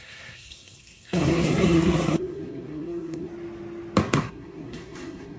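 A loud, even hiss for about a second, then a faint steady hum, with two quick clinks of a metal spoon against a plate a little past four seconds in, as risotto is spooned out for plating.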